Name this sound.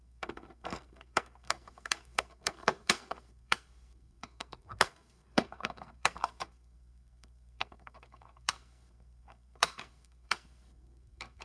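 plastic packaging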